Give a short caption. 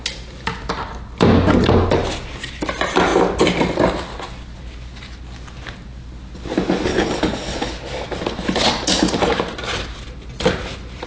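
Cardboard packaging being handled: a box opened and inner boxes and pieces lifted out and set down on a desk, with irregular scraping, rustling and thunks.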